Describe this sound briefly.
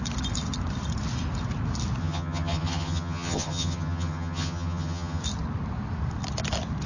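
Metal dog tag and leash clip on a collar jingling in irregular short clusters as a dog digs and noses into a hole in dry grass.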